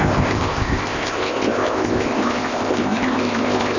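Swollen river in flood rushing past at a fast pace: a steady wash of flowing water.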